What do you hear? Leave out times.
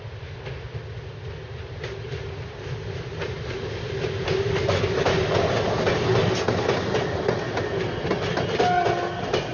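Express passenger train hauled by an EP09 electric locomotive approaching and passing close by.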